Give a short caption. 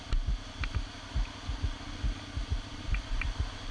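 Motorcycle ridden slowly over a log bridge, heard on the bike: a steady low engine drone under heavy, irregular low thumps, with a few faint clicks.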